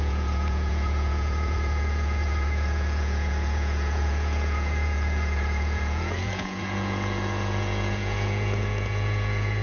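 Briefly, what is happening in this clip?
Small motorboat's engine running steadily under way.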